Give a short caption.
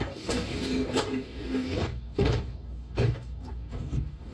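Irregular knocks and clatter of objects being handled.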